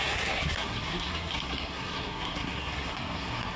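Bicycle tyres and dogs' paws crunching over loose gravel, a crackly stream of small ticks. It is loudest in about the first second as they pass close, then settles lower as they move away.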